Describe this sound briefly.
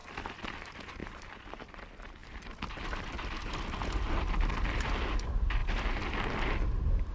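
Norco mountain bike riding fast down a snowy trail: tyres crunching and rattling over snow and rough ground.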